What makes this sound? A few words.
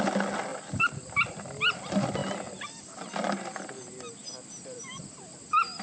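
puppy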